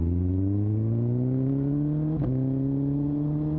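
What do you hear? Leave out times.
Suzuki GSX-S1000 inline-four with an Arrow aftermarket exhaust accelerating through the gears, its pitch climbing and dropping back at each upshift.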